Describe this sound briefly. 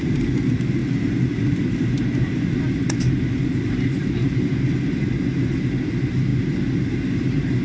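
Steady cabin noise of a Boeing 737-800 in descent, heard from a window seat behind the wing: a low rumble of airflow and its CFM56-7B engines.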